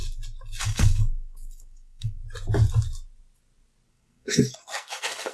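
A few short, soft mouth and throat noises, about a second apart.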